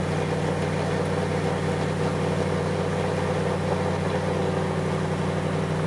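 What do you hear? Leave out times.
Audi RS5 cold start with the sports exhaust flap open in Dynamic mode.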